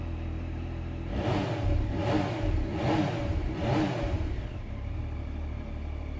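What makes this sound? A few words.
motorcycle engine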